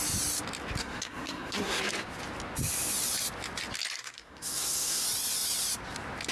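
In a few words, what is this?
spray can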